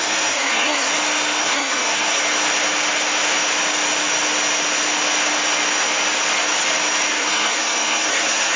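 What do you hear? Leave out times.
Household vacuum cleaner running steadily while a Labrador is hoovered: a constant hum under an even hiss.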